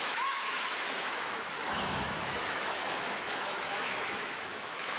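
Ice hockey play in an arena: a steady rush of skate blades on ice and sticks, with a short shout just under a second in and a thud about two seconds in.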